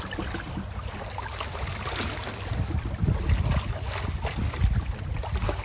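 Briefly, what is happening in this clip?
Wind buffeting the microphone in uneven gusts over a steady low hum.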